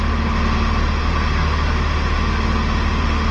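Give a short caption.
Cessna 152's four-cylinder Lycoming O-235 engine and propeller droning steadily in flight.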